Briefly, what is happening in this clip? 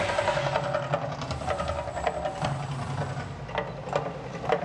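Mirage volcano show: a steady roar and hiss of gas flame effects over the show's loud amplified soundtrack of low rumbling tones and sharp percussive hits.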